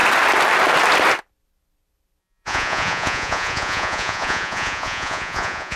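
Audience applauding. The clapping cuts off abruptly about a second in, and after just over a second of dead silence it comes back a little quieter.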